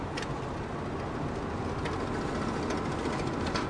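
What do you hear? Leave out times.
Steady road and engine noise inside a car's cabin while driving at speed on a rural road.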